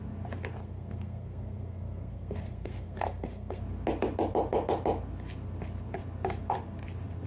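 Thick mayonnaise coleslaw dressing being tipped out of a plastic bowl onto shredded cabbage: scattered soft clicks and plops, with a quick run of about eight loud plops near the middle.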